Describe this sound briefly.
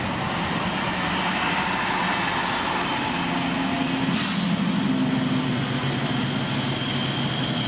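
Diesel locomotive engine running steadily close by.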